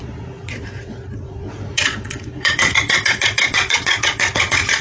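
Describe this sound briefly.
A metal spoon beating a raw egg on a ceramic plate.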